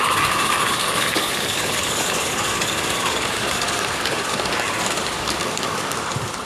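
Live-steam G scale model steam locomotive running past hauling wagons, with steam hissing and rapid fine clicking, fading as it moves away.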